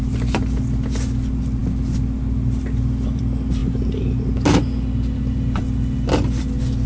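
Steady low hum, with light clicks and rustles of hard plastic graded card slabs being handled; one sharper knock comes about four and a half seconds in.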